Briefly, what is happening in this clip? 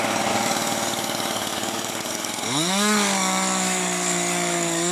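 Two-stroke chainsaw running at high revs as it cuts into a block of wood. Its pitch sags again and again as the chain bites into the wood and climbs back as the chain frees.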